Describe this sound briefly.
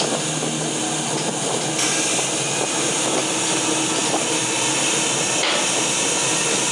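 Stage fire effect on a pyre set running.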